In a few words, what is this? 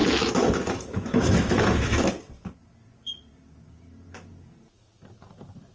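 radio static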